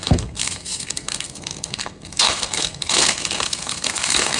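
Foil wrapper of a Bowman Platinum baseball card pack crinkling and tearing as it is handled and opened by hand, in uneven bursts, with a dull thump just after the start.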